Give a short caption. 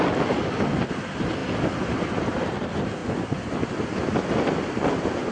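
Gusty wind buffeting the microphone, with the jet engines of a taxiing Airbus A319 running underneath.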